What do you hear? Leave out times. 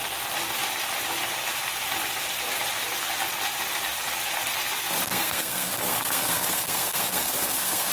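Steady rain, a faint even hiss.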